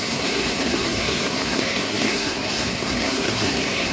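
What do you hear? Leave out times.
Bathtub faucet running steadily, its stream pouring into a tub piled high with bubble-bath foam.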